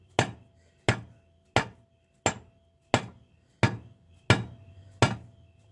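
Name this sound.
hammer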